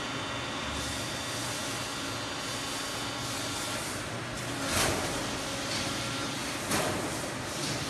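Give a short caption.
PET preform injection moulding machine running a clamping test: its hydraulic pump hums and whines steadily while the toggle clamp moves.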